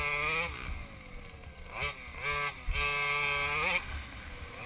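Small engine revving under throttle in bursts: its pitch climbs for the first half-second and then falls away, blips twice around two seconds in, and climbs again in a longer pull before dropping off near four seconds. Wind rumble on the microphone runs underneath.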